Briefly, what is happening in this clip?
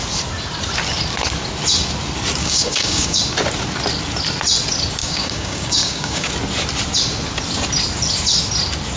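Light, irregular clicks and knocks of wooden poles being handled and lashed together with vine, over birds chirping in the forest.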